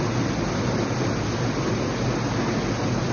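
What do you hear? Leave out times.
Steady rushing of river water pouring over rock at the top of a waterfall, a constant even roar with no breaks.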